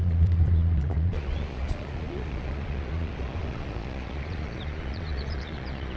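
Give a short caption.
Outdoor ambience.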